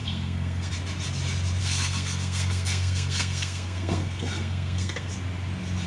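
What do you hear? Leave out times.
A hand rubbing salt into the wet surface of a wooden board.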